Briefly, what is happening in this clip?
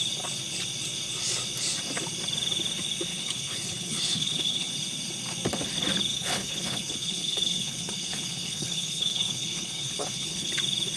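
Insects chirring steadily, a high continuous chorus that swells in a slow regular pulse. Scattered light clicks and knocks run through it.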